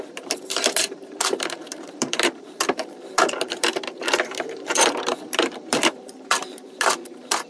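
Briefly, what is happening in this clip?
Irregular metallic clicks and clanks of hand tools (screwdriver, pliers) working on a brass thermostatic expansion valve as it is taken apart, with tools and metal parts knocking on a wooden workbench.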